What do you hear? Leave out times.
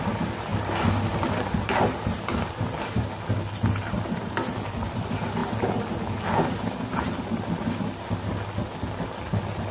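Kinema (fermented soybean) gravy bubbling and sizzling in a pan, with a spatula stirring and knocking against the pan a few times.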